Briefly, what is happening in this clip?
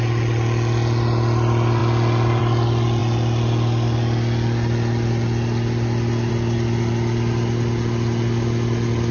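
Massey Ferguson 860 combine's diesel engine and threshing machinery running steadily at harvest, a constant engine hum.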